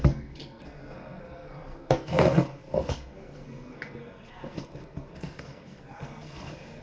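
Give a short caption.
A cardboard shipping case of trading-card boxes being opened by hand: scattered knocks and scrapes of cardboard.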